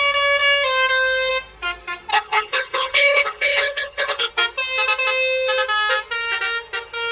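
Basuri multi-trumpet 'telolet' air horn on a tour coach playing a tune. It holds notes for about two seconds, then plays a quick run of short staccato notes.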